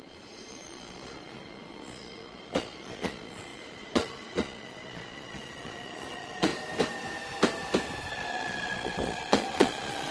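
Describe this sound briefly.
JR East E231 series 1000 electric multiple unit pulling away from a station platform. Its traction motors and inverters whine with tones that shift in pitch as it gathers speed.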